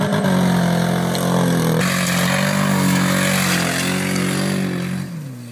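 Car engine revving hard, held at high revs as the car slides through dirt, with the revs falling away near the end.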